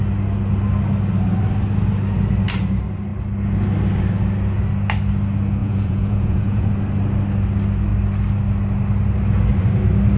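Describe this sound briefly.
Steady low mechanical hum with a few sharp clicks as pieces of cigarette-box card are handled and cut.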